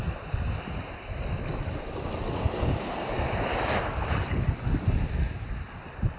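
Wind buffeting the microphone over the wash of small waves in shallow saltwater; about halfway through, a wave breaks close by with a rushing hiss that swells and fades.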